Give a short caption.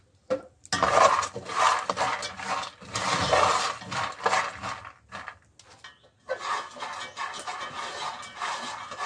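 Raw peanuts rattling and scraping in a dry metal pot as they are stirred with wooden chopsticks, dry-roasting over a wood fire.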